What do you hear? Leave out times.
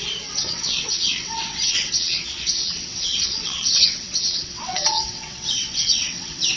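House sparrow chirping.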